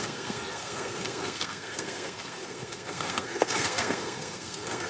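Footsteps on dry leaf litter and twigs, with scattered sharp crackles, over a steady hiss.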